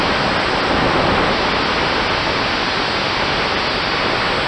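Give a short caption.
Steady rushing wind noise on the microphone of an onboard camera riding a large-scale model biplane in flight, with a faint steady whine underneath.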